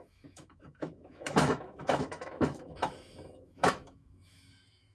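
The belt sander attachment of a Triton oscillating spindle and belt sander being worked loose and lifted off the machine's table: a handful of knocks and scrapes, the sharpest about four seconds in.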